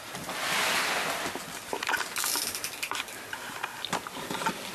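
A utility knife cutting the packing tape on a cardboard box: scraping and rustling of tape and cardboard, a short tearing burst about two and a half seconds in, and scattered clicks.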